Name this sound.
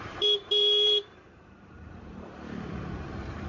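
car horn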